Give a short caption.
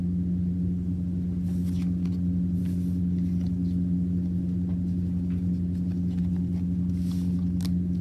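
A steady low hum.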